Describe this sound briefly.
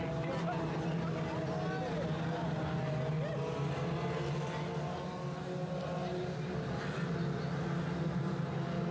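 Several Mod Lite race car engines running at low, steady revs as the field paces slowly under caution, with nearby crowd voices over it.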